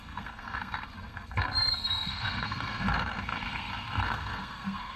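Sports-hall ambience during a volleyball match: a steady background din with dull thumps about a second and a half, three and four seconds in, and a brief high squeak around two seconds.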